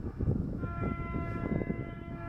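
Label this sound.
train horn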